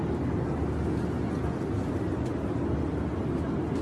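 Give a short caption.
Steady drone of an airliner cabin: the engines and rushing air heard from inside the passenger cabin.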